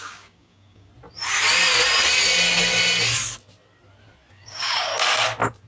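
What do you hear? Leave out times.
Cordless drill boring holes into plywood in repeated runs.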